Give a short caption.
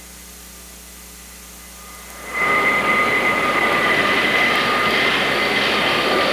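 Low mains hum.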